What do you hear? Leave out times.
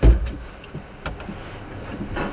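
Uneven low rumble of wind on the microphone.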